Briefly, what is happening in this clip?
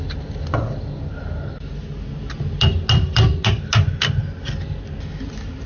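Aerosol spray can hissing in a string of short bursts onto a rusty steel gun receiver.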